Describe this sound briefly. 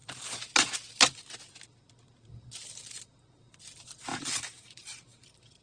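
Irregular rustling and crinkling of bouquet-wrapping paper and packaging being handled, with scattered knocks and taps as artificial roses and plush dolls are picked up and set down on a table. A faint steady low hum runs underneath.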